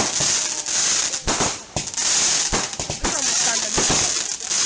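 Aerial fireworks bursting in quick succession: many sharp bangs a second over a dense, steady high hiss of gold crackling stars.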